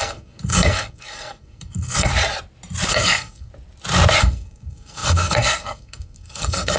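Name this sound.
knife chopping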